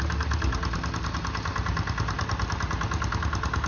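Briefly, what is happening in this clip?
Single-cylinder Kubota diesel engine of a two-wheel hand tractor running steadily under load while ploughing a wet rice paddy, with a continuous rapid knocking beat.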